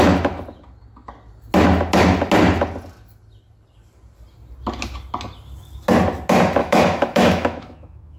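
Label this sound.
hammer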